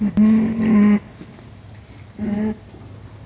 Sound effects > Animals
Miscellaneous Hoofstock - Alpaca; Two Moans, Close Perspective
An alpaca moans twice. Recorded with an LG Stylus 2022.